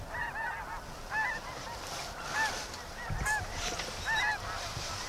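A large flock of geese calling, many short high honks and yelps overlapping without a break.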